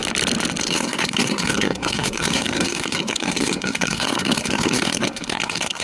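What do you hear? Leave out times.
A mountain bike being ridden fast over a rough dirt singletrack: a continuous, dense clatter and rattle of the bike over bumps, with tyre noise on dirt.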